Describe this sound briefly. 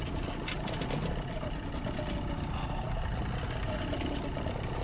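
Steady wind and water noise aboard a small boat at sea, mostly a low rumble, with a faint wavering whistle running through it.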